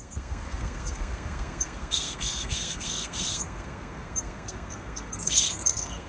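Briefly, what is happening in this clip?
Small songbirds calling in woodland.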